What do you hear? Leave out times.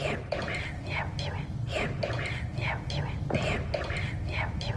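A horror-trailer whispering effect: many overlapping whispering voices, one sharp hiss after another, over a low steady rumble.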